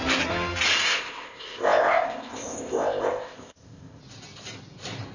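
A dog gives two short, loud barks about a second apart. Then, after a cut, a few sharp clicks from a wire cage door latch being chewed by a cat.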